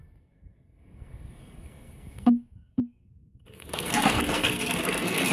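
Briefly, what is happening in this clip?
Two sharp clicks.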